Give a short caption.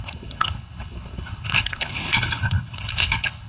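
Close-up chewing and mouth sounds of someone eating, with many short sharp clicks.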